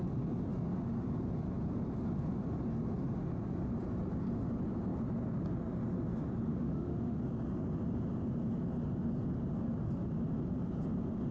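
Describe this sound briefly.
Steady deep cabin roar of an Airbus A330-900neo at cruise: its Rolls-Royce Trent 7000 engines and the airflow over the fuselage, heard from inside the cabin.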